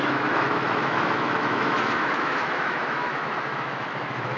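Steady riding noise from a motorcycle on the move in city traffic: the engine running under road and traffic noise, even throughout with no distinct events.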